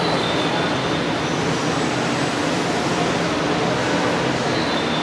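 Steady rumble and low hum of a subway tunnel at the platform end, holding an even level throughout.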